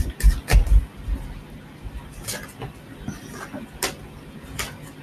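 Tarot cards being handled and laid on a desk: soft taps and card clicks, four close together in the first second, then single ones about a second apart.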